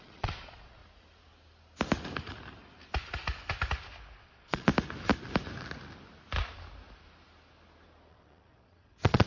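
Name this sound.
fireworks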